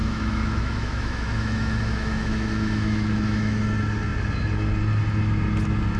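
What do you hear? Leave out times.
Lawn mower's small petrol engine running steadily, its level swelling and easing as it moves.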